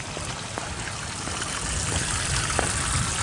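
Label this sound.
water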